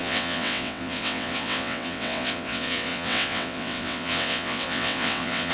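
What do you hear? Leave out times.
A machine running: a steady hum with a dense crackle of small clicks over it.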